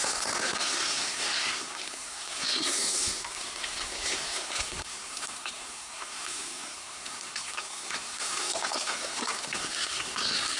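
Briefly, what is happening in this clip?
Footsteps and rustling in dry grass and brush, with scattered small clicks and knocks, in irregular bursts.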